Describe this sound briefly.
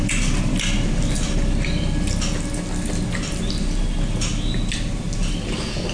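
Eating with the hand: wet chewing and lip-smacking clicks, with fingers mixing rice and curry on a steel plate, the clicks coming irregularly over a low steady hum.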